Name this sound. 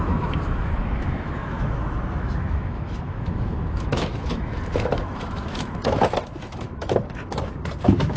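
fish handling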